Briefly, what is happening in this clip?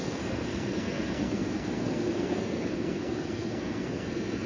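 Freight train cars (boxcars, tank cars and covered hoppers) rolling past, a steady rumble of steel wheels on the rails.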